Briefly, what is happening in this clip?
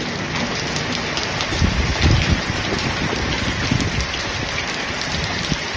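Steady rain falling on a garden path flooded with a shallow sheet of running stormwater and on the lawn beside it: a dense patter of drops hitting water, with a few dull low thumps.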